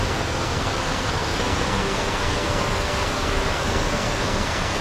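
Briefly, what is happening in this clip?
Waterfall in a rocky gorge: a loud, steady rush of falling water.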